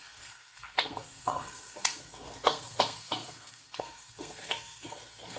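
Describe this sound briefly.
A spatula stirring and scraping sliced red onions as they fry in oil in a metal wok: quick irregular taps and scrapes against the pan, some of them ringing briefly, over a faint sizzle.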